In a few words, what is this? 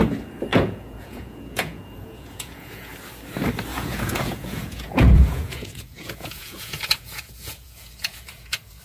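car door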